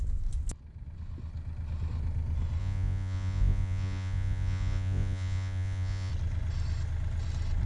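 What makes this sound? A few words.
forklift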